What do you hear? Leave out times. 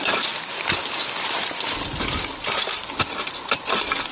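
Irregular rustling and crackling with many sharp snaps, as wild mushrooms are picked and pulled from the ground among dry plant litter.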